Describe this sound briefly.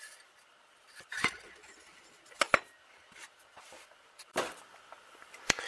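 Light metallic clicks and clinks of small metal horn parts and hand tools being handled, spaced irregularly, some ringing briefly.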